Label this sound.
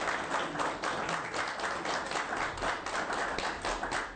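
applause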